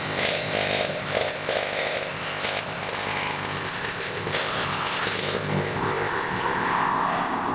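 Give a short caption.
Pit bike's 125cc single-cylinder four-stroke engine with a makeshift exhaust, revving up and down as the bike is ridden, its pitch rising and falling with the throttle.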